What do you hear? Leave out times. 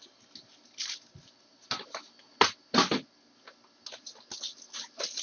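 Gloved hands opening a Topps Tier One trading card box and handling its contents: an irregular run of short rustles, scrapes and taps.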